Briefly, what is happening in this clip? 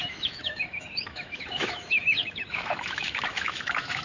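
Small birds chirping over and over.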